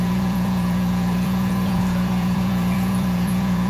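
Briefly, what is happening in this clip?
Steady mechanical hum of running aquarium equipment in a fish room, with a strong low drone.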